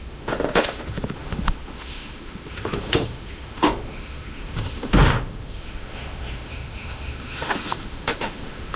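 Sharp metal knocks and clanks from a stainless-steel bee smoker being handled and its lid shut, the loudest a little past halfway. Later come short puffs from its bellows pushing out smoke.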